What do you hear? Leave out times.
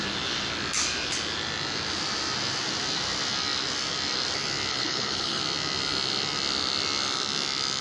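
Small cordless electric pet clipper buzzing steadily as it shaves a Persian cat's long fur.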